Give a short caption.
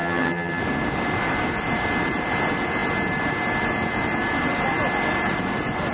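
A steady engine drone with a constant hum under a wash of outdoor noise.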